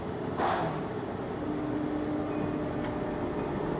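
Von Roll Mk III monorail train running, heard from inside the car: a steady running noise with a brief rush of noise about half a second in, then a steady low hum that sets in about one and a half seconds in.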